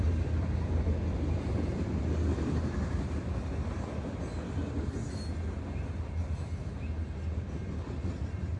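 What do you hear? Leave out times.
A long freight train's railcars rolling past with a loud, steady rumble.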